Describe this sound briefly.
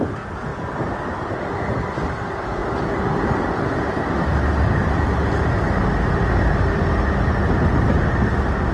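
Ferry engine droning steadily, heard on board.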